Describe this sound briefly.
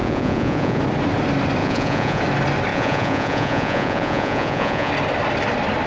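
GWR Castle-class steam locomotive 7029 Clun Castle pulling a train away, its exhaust mixed with the clatter of coach wheels on the rails.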